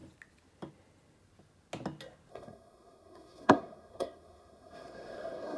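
A stream of nitro cold brew from a keg tap stops with a thump, followed by scattered clicks and knocks of a double-walled glass being handled and set on a table, the loudest a sharp knock just past the middle. A soft hiss rises near the end.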